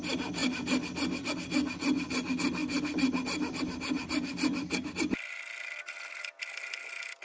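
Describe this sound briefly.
Hand tools working a wooden slingshot frame held in a vise: a spokeshave shaving and sandpaper rubbing the wood in quick, even back-and-forth strokes, broken by a few short pauses.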